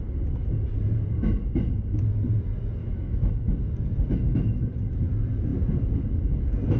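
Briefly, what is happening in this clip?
Electric commuter train running along the track, heard from just behind the driver's cab.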